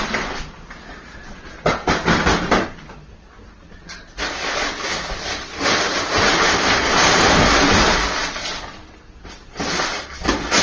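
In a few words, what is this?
cat tunnel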